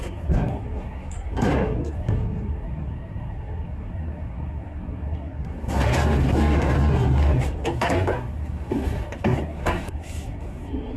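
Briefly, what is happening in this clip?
Knocks and clanks of a rooftop exhaust fan's sheet-metal hood being unlatched and swung open.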